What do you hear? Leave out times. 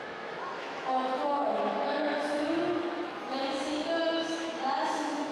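Steady murmur of a large indoor hall.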